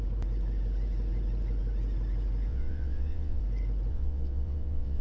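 Fishing boat's engine running steadily: a constant low drone with a steady hum.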